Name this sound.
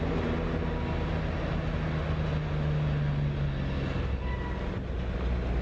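freight train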